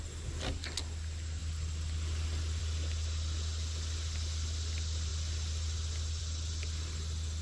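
Steady rush of creek water running over a shallow rocky riffle, with a couple of sharp clicks about a second in.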